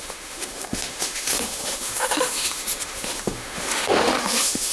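A cardboard gift box being handled and opened: scattered light knocks, scrapes and rustles of the box and its lid.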